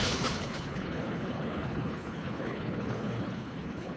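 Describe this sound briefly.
Seoul subway train approaching and running past through a tunnel: a loud, steady rumble of wheels and running gear echoing off the tunnel walls.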